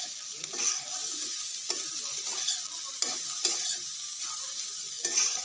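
Shredded boiled chicken being stirred with a spatula in a steel kadai, sizzling in a little oil with fried onion, ginger and garlic; the spatula scrapes through the pan in repeated, irregular strokes over a steady sizzle.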